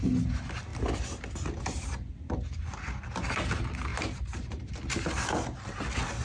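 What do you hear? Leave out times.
Paper and card rustling as a folded card envelope of postcards is unfolded by hand: irregular soft scrapes, rubs and flicks of stiff paper.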